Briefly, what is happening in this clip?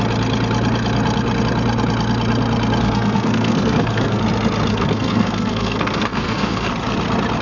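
An engine idling steadily.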